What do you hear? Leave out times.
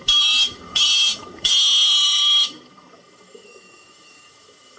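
Underwater sound through a camera housing.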